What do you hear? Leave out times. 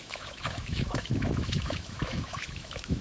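Footsteps wading through a flooded rice paddy, legs splashing through shallow water in an uneven stride.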